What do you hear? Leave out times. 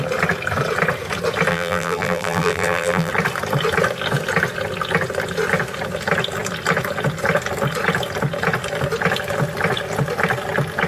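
Single-serve coffee maker brewing: hot water pumping through and coffee spurting into the cup with rapid spluttering.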